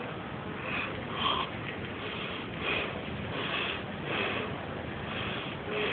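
Guinea pig chewing dill: short crunching bites repeating roughly every half second to a second.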